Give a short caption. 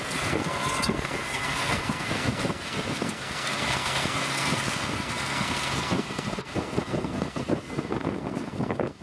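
Case IH 230 CVX tractor engine running steadily under load as it pulls a five-furrow reversible plough, mixed with a dense rumbling noise.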